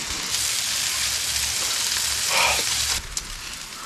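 Food sizzling as it fries in a pan on a portable propane camp stove, a steady hiss with a brief louder noise about two and a half seconds in; the hiss turns fainter about three seconds in.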